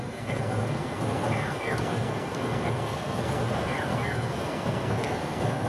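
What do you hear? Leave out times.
Street traffic noise at an intersection.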